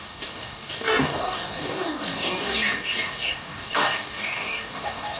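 Small birds chirping repeatedly, with two sharp clacks about three seconds apart.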